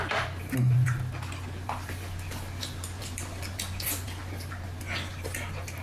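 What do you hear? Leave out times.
Eating at a table: chopsticks clicking against bowls and plates.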